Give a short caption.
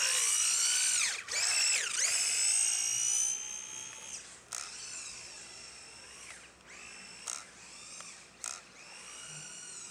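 Electric motor and gears of a Tamiya Grasshopper RC buggy whining as the throttle is worked, the pitch rising and falling over and over with brief cut-offs.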